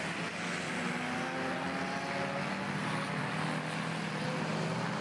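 A pack of enduro stock cars racing on a dirt oval, many engines running at once in a loud, steady drone, their notes overlapping at different pitches.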